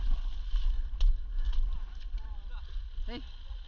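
Muddy water sloshing and splashing as obstacle-race runners wade through a mud pit, over a constant low rumble, with one sharp click about a second in.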